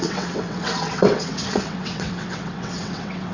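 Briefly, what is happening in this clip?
Gloved hands tossing shredded kataifi dough in a stainless steel mixing bowl: light rustling and scattered clicks.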